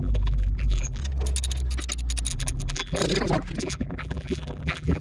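Metal hand tools clicking, clinking and scraping under a vehicle as a socket ratchet is worked on transfer case housing bolts. A low steady hum with several overtones runs underneath and stops abruptly about three seconds in.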